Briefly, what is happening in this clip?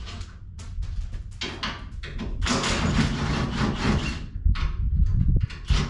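Wind rumbling on the microphone.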